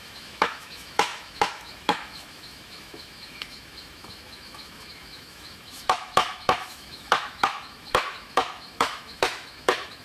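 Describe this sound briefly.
Sharp, single knocks of a hand tool striking bamboo.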